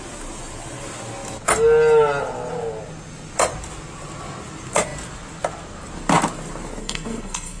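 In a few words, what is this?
metal tapping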